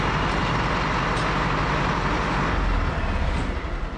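Tractor engine running steadily with a low rumble, then dying away over about the last second.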